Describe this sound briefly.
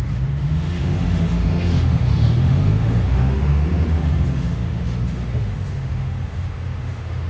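City street traffic rumble.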